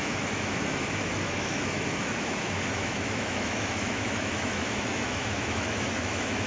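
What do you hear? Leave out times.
Quail egg peeling machine line running: a loud, steady, even machine noise with a low hum underneath.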